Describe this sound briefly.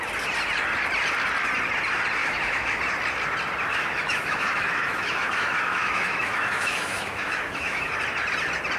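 A large flock of corvids calling continuously as it flies over to roost at dusk: many caws overlapping into one dense, unbroken chorus.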